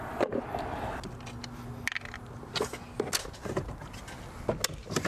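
Clicks and knocks of tools and metal parts as lead-acid camper batteries are disconnected at their terminals and lifted out of the battery box, several sharp strikes over a few seconds, over a steady low hum.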